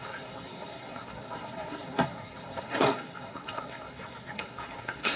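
Fish curry simmering in a clay pot, a soft steady bubbling, with a metal spoon knocking against the pot a few times, loudest about three seconds in.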